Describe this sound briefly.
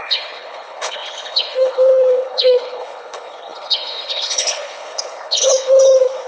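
A chorus of several birds singing and calling.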